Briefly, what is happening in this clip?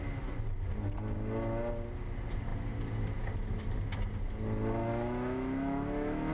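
2000 Toyota MR2 Spyder's stock 1ZZ 1.8-litre four-cylinder engine heard from inside the cabin under hard acceleration on track.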